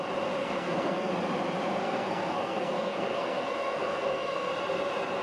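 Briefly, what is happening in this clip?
Electric trains running past a station platform: a loud, continuous noise of wheels on rail with clattering over the rail joints and steady whining tones.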